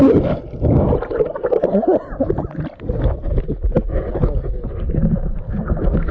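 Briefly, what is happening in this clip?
River water splashing, sloshing and gurgling right at a camera held at the water's surface, with water poured over wooden planks and knocks and bumps as the camera is handled.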